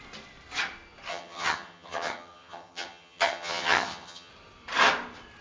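Short scraping and rubbing sounds from tiling work, about six in a row at uneven spacing, the loudest in the second half.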